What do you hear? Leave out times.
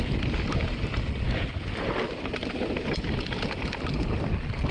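Wind buffeting the microphone while riding a mountain bike, over the crunch and rattle of tyres and frame on rough trail, with scattered knocks from bumps.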